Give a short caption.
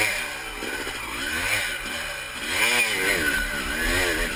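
Honda CR250 two-stroke single-cylinder dirt bike engine revving up and down again and again under load on a steep rocky climb.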